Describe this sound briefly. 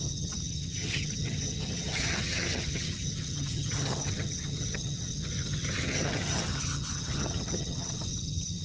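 Night chorus of crickets and other insects, a steady high trill, over faint rustling as tent fabric is unpacked and spread on grass.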